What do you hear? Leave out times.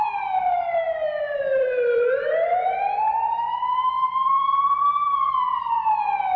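Emergency siren wailing.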